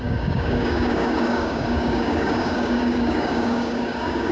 Soundscapes > Urban
ratikka7 copy
traffic, vehicle, tram